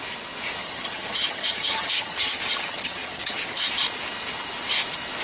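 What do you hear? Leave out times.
Metal offset spatula spreading and smoothing cream cheese frosting on a layer cake: faint, irregular soft scrapes and light clicks.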